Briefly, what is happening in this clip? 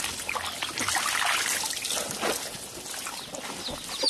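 A flock of chickens peeping and clucking.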